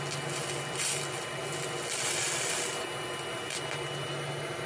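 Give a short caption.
Electric welding arc on a steel chain link: a steady buzz broken by irregular sharp crackles and ticks.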